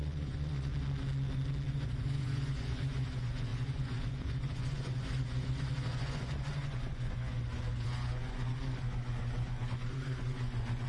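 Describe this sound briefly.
Yuneec Q500 4K quadcopter's motors and propellers humming steadily as it hovers and comes down.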